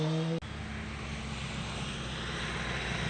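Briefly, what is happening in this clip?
Motorcycle engines passing through a tight hairpin one after another. The engine pitch rises and falls as the riders roll off the throttle, change gear and accelerate out of the bend.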